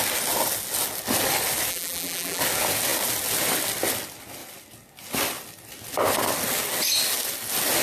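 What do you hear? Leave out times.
Clear plastic glove crinkling as a hand squeezes and mixes cooked rice with chopped chicken in a bowl.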